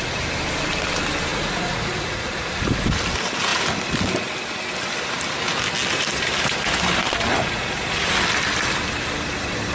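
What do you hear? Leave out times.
Car tyre rolling slowly over a whole pineapple, crushing its flesh and crown: scattered crunches and crackles.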